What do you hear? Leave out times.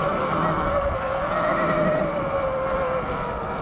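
Sur Ron LBX electric dirt bike riding along, its motor and drivetrain whining with a pitch that wavers and drifts slightly lower, over a steady rush of tyre and wind noise.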